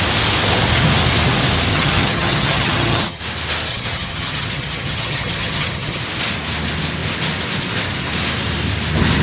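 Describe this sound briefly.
Heavy rain falling steadily, heard from inside an open-fronted shop.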